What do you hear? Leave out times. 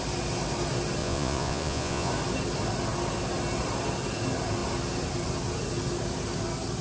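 Portable boring bar running steadily as it bores a cylinder of a Volvo Penta 8.1 V8's cast-iron block .030 in. oversize: an even machine drone with a few steady hums.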